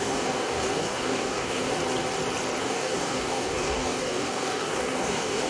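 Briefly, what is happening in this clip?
Bitter melon, ground meat and egg sizzling and simmering steadily in a wok, with a constant hum underneath.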